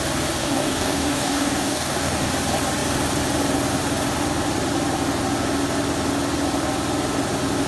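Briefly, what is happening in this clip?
Mark VII touch-free automatic car wash running a high-pressure rinse: a steady pump-motor drone with the hiss of water jets spraying foam off a pickup.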